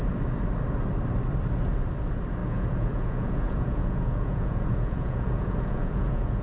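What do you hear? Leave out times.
Car driving along a road: steady low rumble of engine and tyres.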